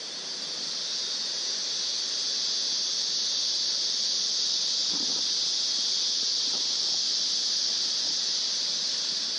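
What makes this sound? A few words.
insects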